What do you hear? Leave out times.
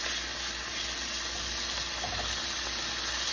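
Thin beef slices frying in oil in a pan, a steady sizzle.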